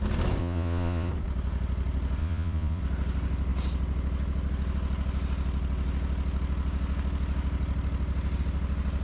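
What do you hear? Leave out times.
Small boat motor running steadily at low speed.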